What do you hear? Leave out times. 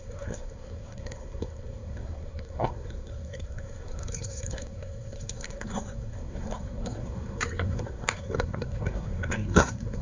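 Eating crispy fried chicken and french fries: many sharp crunching bites over steady chewing.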